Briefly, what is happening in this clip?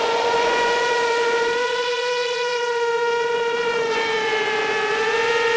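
Nine-inch FPV quadcopter's motors and propellers running with a steady high whine that wavers slightly in pitch.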